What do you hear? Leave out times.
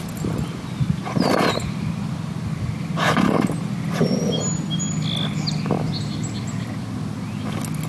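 A pit bull sniffing and huffing hard with its nose pressed into the soil of a mole tunnel, scenting the mole underground.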